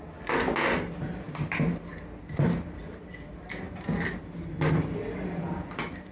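Steel sprockets of a 9-speed bicycle cassette clinking and clicking against each other as the cassette is turned over in the hands: irregular light metallic knocks, the loudest about half a second in and about two and a half seconds in.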